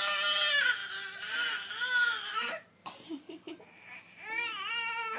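Baby crying: one long, wavering cry lasting about three seconds, then after a short pause with a few faint sounds, a second, shorter cry near the end.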